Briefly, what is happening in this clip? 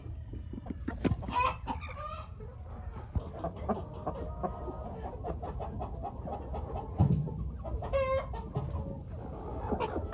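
Hens clucking in a run of short, repeated calls, with a few louder ones scattered through.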